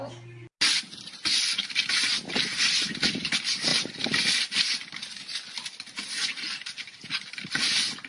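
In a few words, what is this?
dog, broom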